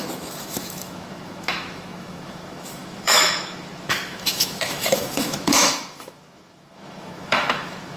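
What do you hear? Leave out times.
A metal spoon clinking and scraping against a tin of oats and a ceramic bowl, with knocks of the tin and jug being set down: irregular clinks and knocks, a few of them loud.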